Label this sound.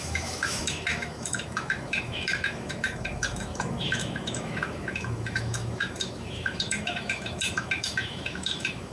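coffee drip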